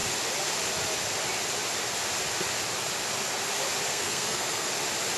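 Steady rush of whitewater rapids churning through a concrete slalom channel.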